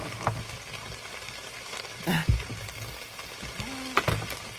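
Scattered clicks, knocks and rustling from objects being handled, with a small electric motor humming briefly about four seconds in.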